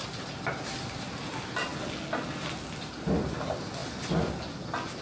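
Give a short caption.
Wooden spatula stirring shrimp in a stainless steel frying pan: irregular scrapes and knocks against the pan over a steady sizzle of the buttered shrimp cooking.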